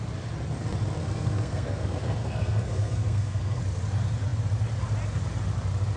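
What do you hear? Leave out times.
Drag race car engines.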